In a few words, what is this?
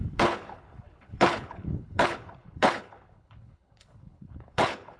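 gunshot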